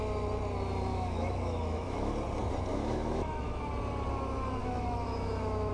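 Can-Am Renegade 1000 ATV's V-twin engine running under way on a dirt trail, its pitch easing slowly down, then rising briefly about two seconds in before easing down again.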